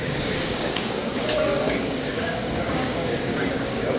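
Indoor RC race ambience: electric Traxxas Slash-type short-course trucks running laps on the track, mixed with the voices of people in the hall. A faint steady high tone sounds throughout.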